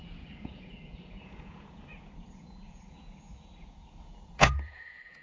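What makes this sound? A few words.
air rifle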